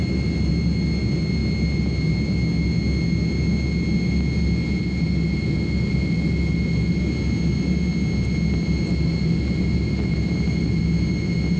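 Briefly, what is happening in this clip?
Tupolev Tu-154M's three rear-mounted Soloviev D-30KU-154 turbofans heard from inside the cabin during the climb after takeoff: a steady deep rumble with a high steady whine over it.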